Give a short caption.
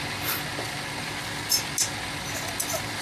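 Scattered sharp clicks and knocks of metal hand tools against a steel sand-casting flask and packed moulding sand.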